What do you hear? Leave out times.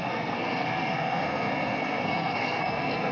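Steady rushing of a stove burner's flame under a brass pot of boiling chai.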